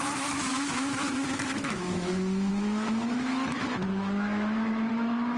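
Two drag-racing cars launching off the start line at full throttle, their engines revving hard up through the gears. The pitch climbs steadily and drops back with an upshift about two seconds in and again about four seconds in.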